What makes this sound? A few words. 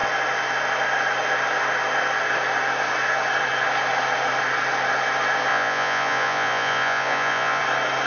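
lathe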